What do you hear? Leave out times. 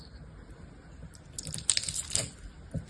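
Garlic press squeezing a soft green gel through its perforated plate: wet squishing and crackling, with irregular sharp clicks from the press and fingers.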